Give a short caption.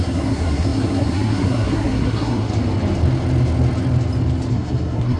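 Scania K230UB bus's 9-litre five-cylinder diesel engine running steadily.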